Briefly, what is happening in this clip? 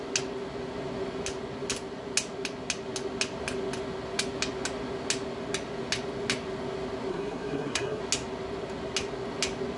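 Hammerstone striking the edge of a stone biface as it is knapped.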